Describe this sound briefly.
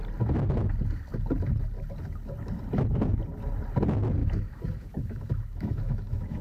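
Edon TS515 single scull being rowed: water rushing along the hull and wind buffeting the microphone make a loud, gusty low rumble, with occasional knocks.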